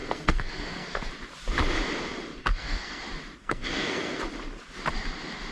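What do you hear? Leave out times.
A hiker breathing hard, in and out in a steady rhythm, close to the microphone, with occasional sharp clicks.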